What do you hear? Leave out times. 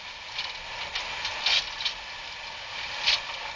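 Off-road vehicle driving down a rough dirt trail: steady running noise with frequent, irregular sharp rattles and knocks as it jolts over the bumps.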